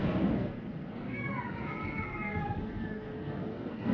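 A single drawn-out, high-pitched cry, gently falling in pitch and lasting about a second and a half, over the steady hiss of an old recording.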